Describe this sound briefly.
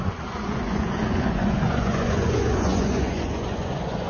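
Steam locomotive and its train of coaches passing close at speed.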